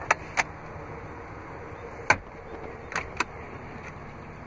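Plastic glove box on a pickup's dashboard being unlatched and opened: a few sharp clicks and knocks, the loudest about two seconds in, over a steady low hum.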